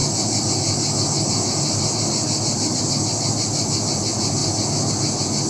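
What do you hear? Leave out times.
A steady, high-pitched trilling hiss with a faint low hum beneath it, unchanged throughout.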